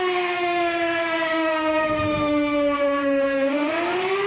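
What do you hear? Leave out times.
Volunteer fire station's alarm siren sounding the call-out for the crew.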